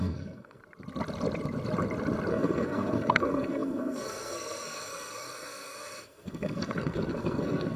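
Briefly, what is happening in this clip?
Scuba diver breathing through a regulator underwater.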